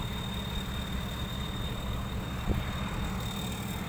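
A vehicle engine idling steadily, with a thin steady high whine above it and a single brief knock about two and a half seconds in.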